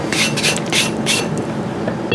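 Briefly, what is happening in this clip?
Metal plates being handled on a workbench: a few faint clicks and scrapes.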